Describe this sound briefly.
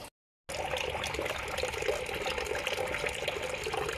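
Water pouring from a solar-pumped bamboo fountain spout, splashing and trickling steadily into the water below.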